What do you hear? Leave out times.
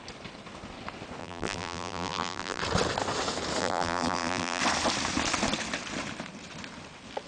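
Downhill mountain bike approaching and passing close by.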